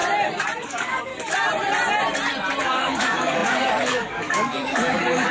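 Crowd chatter: many people talking over one another in a packed crowd, with no single voice clear.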